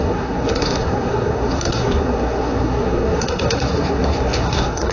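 Fillet knife slicing a burbot fillet off its rib cage: short bursts of crackly, crunchy clicks as the blade ticks over the small rib bones, several times, with a steady low hum underneath.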